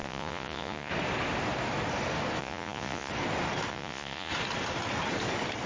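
Outdoor ambience during a moment of silence: a steady background hush with no voices, and a few faint sharp clicks scattered through it.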